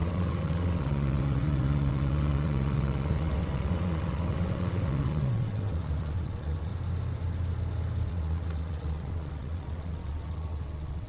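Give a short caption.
A 1976 Cadillac Mirage's V8 engine heard from inside the cab while driving. It pulls steadily.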